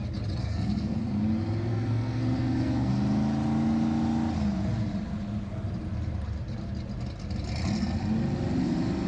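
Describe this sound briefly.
Drag-racing cars' engines accelerating hard down the strip, the pitch climbing, dropping back at each gear change and climbing again.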